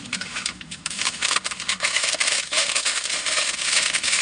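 Paper fast-food bag rustling and crinkling as it is handled, a steady run of dense crackles.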